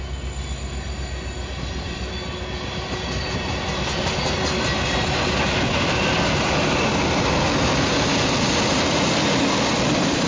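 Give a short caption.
Union Pacific freight train's lead locomotive, a GE AC4400CW, sounding its multi-note horn in a series of blasts that ends long, long, short, long: the grade-crossing warning. The final long blast runs as the locomotives pass.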